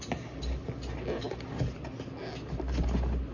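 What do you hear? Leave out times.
Cardboard product box being handled and opened, with scrapes and light knocks as it is turned and its lid slides off.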